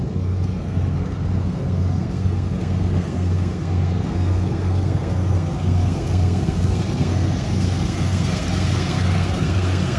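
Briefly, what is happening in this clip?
Kubota rice combine harvester at work cutting rice: a steady diesel engine drone with an even low pulse under the hiss of the cutting and threshing gear.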